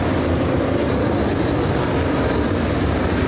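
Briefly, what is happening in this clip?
Dirt late model race cars' GM 602 crate V8 engines running on the track: a loud, steady engine drone of the field.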